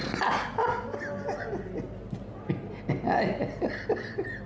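Two men laughing: a loud burst about half a second in, then softer chuckling with another short burst later.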